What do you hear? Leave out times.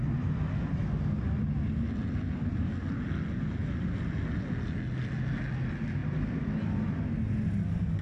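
A pack of F1 stock cars racing together on a dirt oval, their engines running loud and constant, the engine notes rising and falling as the cars accelerate and lift.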